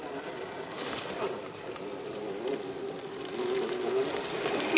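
Axial SCX10 II RC crawler's electric motor and geartrain whining at low speed as the truck crawls over a log, the whine wavering and growing a little louder toward the end. A single sharp knock comes about five seconds in.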